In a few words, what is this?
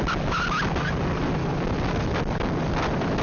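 snowmobile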